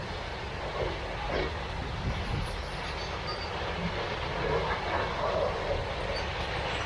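Container freight train's wagons rolling past on the track: a steady rumble of wheels on rail.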